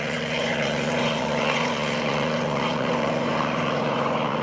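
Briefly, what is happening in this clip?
Douglas A-1E Skyraider's Wright R-3350 18-cylinder radial engine at takeoff power, with propeller noise.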